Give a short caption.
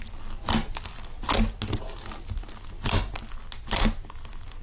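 Foam-bead slime (floam-style) being poked and pressed in its container, giving a run of sharp crackles and pops. After a short lull, louder and denser sticky crackling as the slime is squeezed and kneaded.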